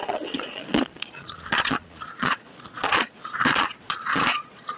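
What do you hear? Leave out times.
Crunching and chewing of a crumbly white substance right at a microphone.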